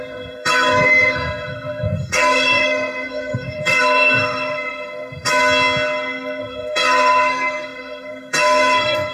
Soundscapes > Other
St Peters Church, Kinver - Distant Tolling Bell
Bells tolling in a village church, England, UK.
church, england